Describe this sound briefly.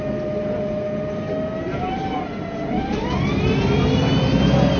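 Inside a MAN Lion's Classic city bus, the Voith DIWA 864.3 automatic gearbox whining over the rumble of its MAN natural-gas engine.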